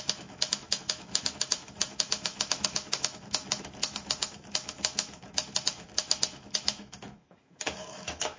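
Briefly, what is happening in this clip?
1945 Olympia Progress portable typewriter being typed on steadily.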